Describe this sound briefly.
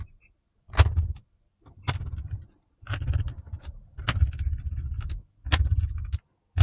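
Laptop being reassembled by hand: plastic case parts and small screws clicking and rattling under a screwdriver in about fifteen short bursts, each with sharp clicks over a low rumble, broken by brief silences.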